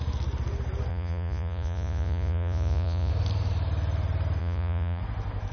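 Side-by-side utility vehicle's engine idling close by: a steady low throb that eases slightly near the end.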